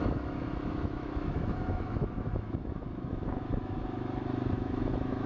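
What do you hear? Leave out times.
Yamaha XT250 dual-sport motorcycle's single-cylinder four-stroke engine running on the road, its revs rising and dropping back several times as it accelerates and eases off.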